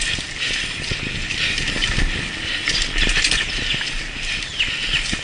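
Mountain bike riding over a dry, leaf-covered dirt singletrack: tires crackling through dead leaves, with repeated clicks and knocks as the bike rattles over bumps.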